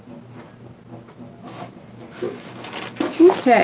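Rustling of packing material in a cardboard box as hands rummage through it, building up in the second half after a quiet start, followed by a short spoken 'okay'.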